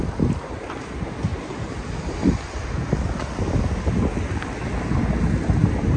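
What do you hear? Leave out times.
Wind buffeting the microphone in uneven low rumbling gusts.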